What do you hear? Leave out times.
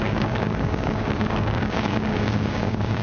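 A motor running steadily with a low, even drone, mixed with wind buffeting the microphone.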